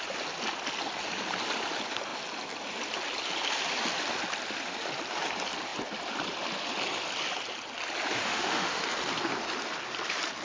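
Sea water washing and lapping against shore rocks: a steady rushing noise that swells a little near the end.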